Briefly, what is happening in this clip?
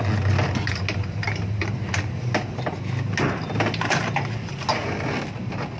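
Scattered light clicks and small plastic and metal knocks of wiring harness connectors and clips being handled by hand on the engine's top end.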